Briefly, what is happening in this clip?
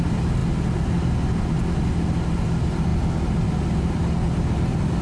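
Engine and road noise of a moving motor vehicle: a steady low drone.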